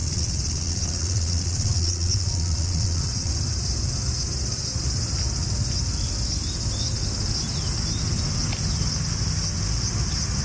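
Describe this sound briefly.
A steady, high-pitched insect chorus runs throughout.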